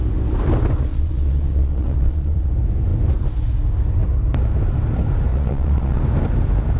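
Bass boat running at speed across open water: steady, heavy wind noise buffeting the microphone over the low rumble of the outboard motor and hull.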